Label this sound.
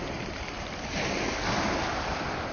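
waves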